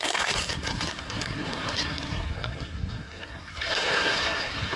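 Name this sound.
waves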